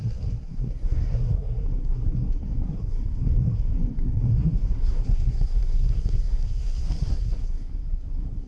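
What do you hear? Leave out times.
Inside a moving car's cabin: a steady low rumble of the engine and tyres on the road surface.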